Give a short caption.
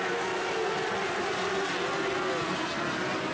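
Several Mod Lite dirt-track race cars running together around the oval. Their engines overlap, each one's pitch slowly rising and falling as they circle.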